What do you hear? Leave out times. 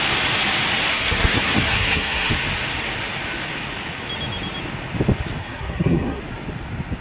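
A double-deck TGV test train passing on a high-speed line.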